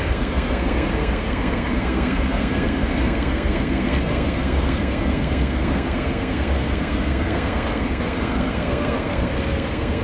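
Tokyo Metro 02 series subway train running through a tunnel, heard on board: a steady low rumble with wheel and track noise. Near the end a faint falling whine begins.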